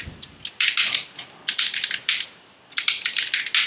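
Typing on a computer keyboard: quick runs of keystroke clicks with short pauses between them.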